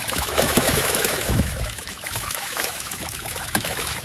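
A mass of fish thrashing in a net in shallow water, splashing and churning without pause, with a dull thump about one and a half seconds in.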